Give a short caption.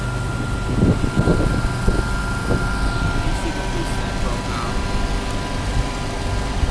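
Steady low engine and road-traffic rumble.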